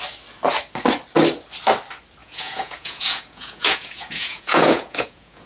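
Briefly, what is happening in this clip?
Utility knife blade slicing through corrugated cardboard in a series of short, irregular scraping strokes.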